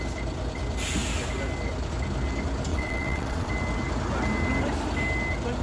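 Concrete mixer truck's reversing alarm beeping steadily, short high beeps about every three-quarters of a second, over the low running of the truck's engine during the pour.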